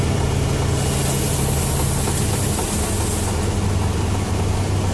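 Truck engine running steadily with a deep low hum, heard from inside the cab while driving. A soft high hiss rises over it about a second in and fades after a couple of seconds.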